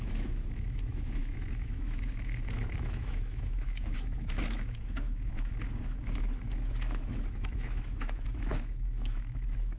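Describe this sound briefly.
Mountain bike riding down a leaf-covered dirt trail: steady heavy wind rumble on the microphone, tyres rolling over dirt and dry leaves, and frequent clatters and knocks as the bike goes over bumps.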